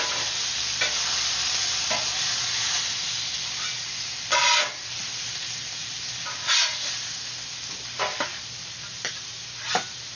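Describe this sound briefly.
Onion burger patties and sliced onions sizzling on a hot Blackstone steel flat-top griddle.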